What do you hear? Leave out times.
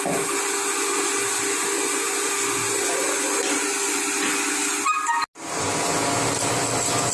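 Knife slicing a tomato on a plastic plate: a few soft taps and cuts over a steady background hum and hiss.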